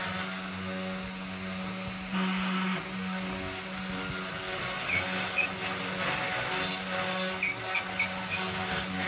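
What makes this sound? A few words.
CNC router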